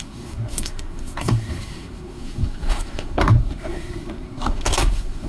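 Hands handling trading cards and cardboard card boxes on a tabletop: a few soft taps and knocks, the loudest with a dull thud about halfway through.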